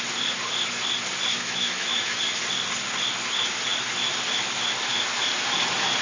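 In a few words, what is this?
insect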